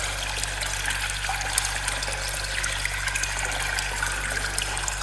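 Water trickling over a low, steady drone, with many small clicks in the water sound. It starts to fade out near the end.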